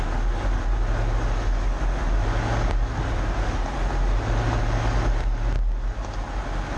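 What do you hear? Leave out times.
Subaru Crosstrek driving along a rough dirt forest trail, heard from a camera tucked by the side mirror: a steady rumble of tyres on dirt and the car's running, with a few sharp knocks from bumps.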